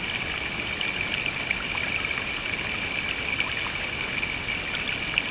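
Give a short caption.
Shallow creek water running over rocks: a steady babble with many tiny splashes.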